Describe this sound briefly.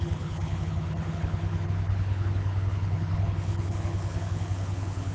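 Vossloh diesel-electric locomotive running, a heavy low engine drone that builds and stays loud.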